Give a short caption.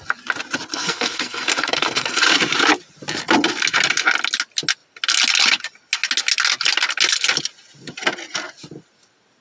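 An action figure's packaging being worked open by hand.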